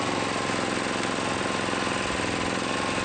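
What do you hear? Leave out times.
Westinghouse iGen4200 inverter generator's single-cylinder engine running steadily just after being started, settled into its low eco-mode speed with no load on it.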